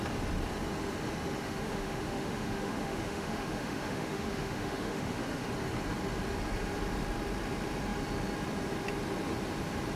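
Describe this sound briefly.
Boeing 737 flight-deck noise while taxiing with the engines at idle: a steady rush of air and engine hum with a few constant whining tones.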